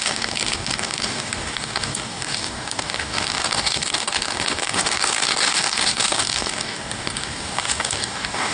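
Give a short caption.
An instant-noodle sauce packet crinkling and rustling as it is opened and emptied over a pan of noodles.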